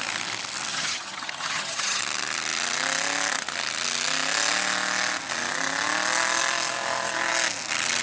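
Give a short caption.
Several demolition-derby pickup trucks' engines running and revving up and down at once.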